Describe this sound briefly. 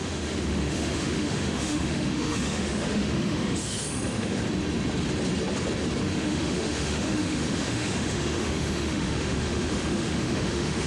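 Freight train of covered hopper cars rolling past close by.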